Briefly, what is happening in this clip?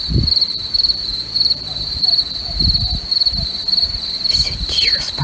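Crickets chirping steadily in a regular pulsing rhythm. Low thumps and rumbles come and go underneath.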